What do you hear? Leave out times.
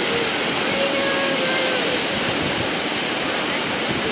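Surf breaking and washing up on a sandy beach.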